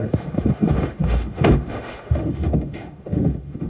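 A person laughing, with a sharp bump about one and a half seconds in, the loudest sound here.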